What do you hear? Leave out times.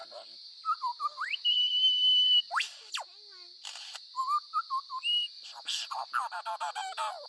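Lyrebird singing a fast medley of mimicked calls: short whistles, a held high whistle, a sharp downward sweep, brief trills.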